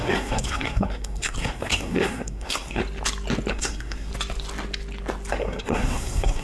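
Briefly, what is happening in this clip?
Close-miked biting and chewing of a double-decker chicken burger.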